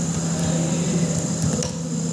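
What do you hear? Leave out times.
Steady electrical hum with a high-pitched whine underneath, from the recording setup. A few computer keyboard clicks sound over it as text is erased and retyped.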